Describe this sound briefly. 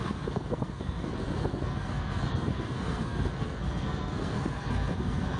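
Car driving along a road, heard from inside the cabin: a steady low engine and road rumble, with a few light knocks.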